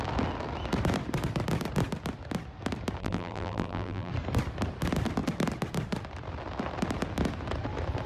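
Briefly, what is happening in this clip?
Aerial fireworks display in a full barrage: many shells bursting in quick succession, rapid loud bangs over continuous crackling.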